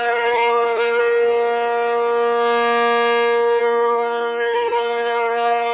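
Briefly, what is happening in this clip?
ACA P-50 rotating electromechanical siren sounding the steady Alert tone at full speed.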